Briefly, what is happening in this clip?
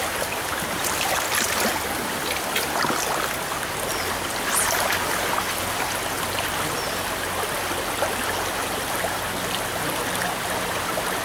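Shallow stream riffle running steadily over rocks.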